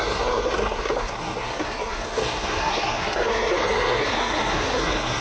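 Fayee FY004A 6x6 RC truck driving over dry leaves: the whine of its electric motor and gearbox rises in pitch and gets a little louder about two-thirds of the way through as the truck speeds past, with a few crackles of tyres on leaves.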